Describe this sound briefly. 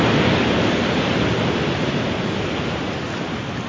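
Sea waves breaking and washing up a shore in slow surges, three swells in all.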